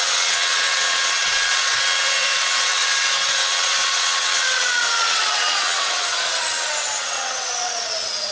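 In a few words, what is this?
angle grinder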